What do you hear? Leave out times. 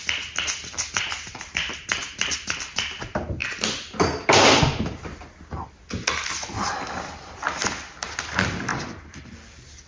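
Matte black vinyl hood decal being lifted from the paint and pressed and wiped down with a microfiber towel. It makes irregular peeling, crinkling and rubbing strokes, with short pauses between them.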